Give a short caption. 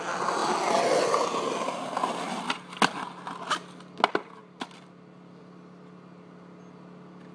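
Skateboard wheels rolling on concrete, swelling and fading over three runs, with sharp clacks of the board popping and slapping down during frontside blunt attempts on a concrete ledge. A steady low hum runs underneath.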